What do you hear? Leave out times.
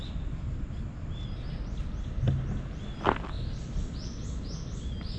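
A bird calling over a steady low outdoor rumble: a few whistled notes.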